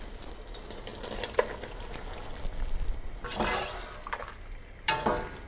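Metal utensil stirring shell pasta through a thick cheese sauce in an All-Clad stainless steel stock pot, scraping and clinking against the pot, loudest in two bursts about three and four and a half seconds in.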